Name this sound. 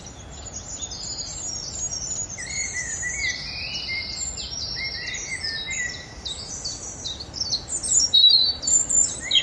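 bird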